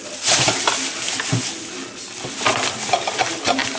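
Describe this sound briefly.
Plastic bin liner rustling and crinkling as it is handled in the bin and gathered up.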